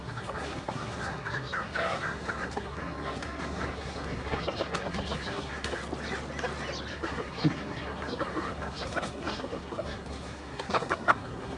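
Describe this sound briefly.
Farm poultry flock calling, mainly chicken-like clucking.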